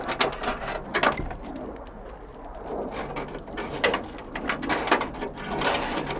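A wiring harness in its ribbed plastic loom being pulled through holes in a Honda Civic's sheet-metal trunk lid. The loom and its plastic connectors scrape and knock against the metal in irregular clicks and rustles.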